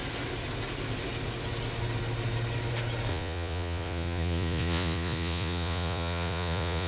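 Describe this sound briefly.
Tractor engine and pull-type forage harvester running steadily while chopping standing corn for silage, a steady low drone.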